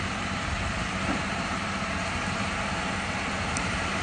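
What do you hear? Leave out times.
Cat 559C knuckleboom loader's diesel engine running and working the hydraulics as the boom swings and the machine slews.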